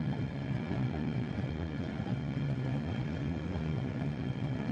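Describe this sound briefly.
Freight train of covered hopper wagons rolling past, with the steady, unbroken noise of steel wheels running on the rails.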